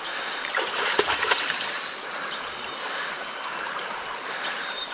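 Fast-flowing muddy river rushing steadily, with a short cluster of sharp noises about a second in.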